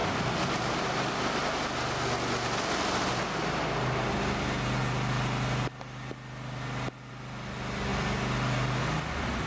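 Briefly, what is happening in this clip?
Kohler engine of a Brush Hog zero-turn commercial mower running as the mower drives and turns.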